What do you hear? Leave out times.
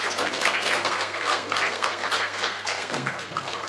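Audience clapping.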